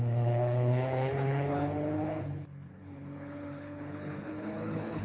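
Rally car engine under hard acceleration, its pitch climbing steadily, then cut off abruptly about halfway through. A quieter engine follows, slowly rising in pitch.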